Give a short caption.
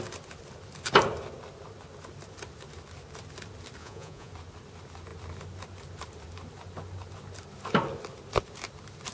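Holland Lop rabbit chewing crisp cabbage leaves: rapid crunching in irregular clusters of quick clicks, with a few louder snaps between them.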